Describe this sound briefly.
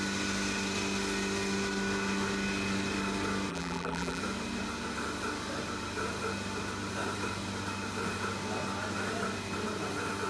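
Milking-machine vacuum unit running: a steady mechanical hum with a fast, regular pulsing.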